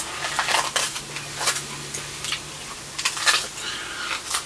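A person chewing crunchy raw vegetables, with irregular soft crunches and mouth clicks.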